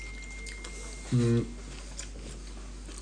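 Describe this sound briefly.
A person chewing a mouthful of salad, with soft mouth sounds and a couple of short hums. A fork clicks against the bowl a few times.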